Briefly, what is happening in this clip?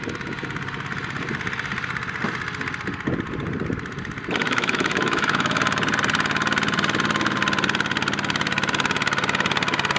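Single-cylinder diesel engine of a Kubota two-wheel walking tractor, running steadily with a fast, even chug as it pulls a loaded trailer through mud.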